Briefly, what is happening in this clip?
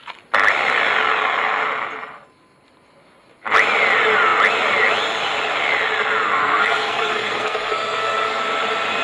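DeWalt DW580EK diamond core drill boring dry into stone with a core bit. A few knocks come first.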